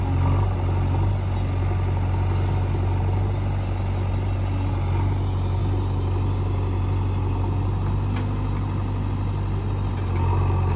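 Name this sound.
diesel engine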